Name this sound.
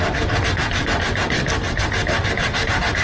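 wood rubbing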